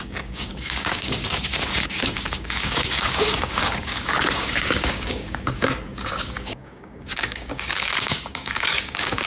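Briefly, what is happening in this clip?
Plastic and paper packaging crinkling and rustling as items are unwrapped and handled by hand, in irregular bursts with a few short lulls.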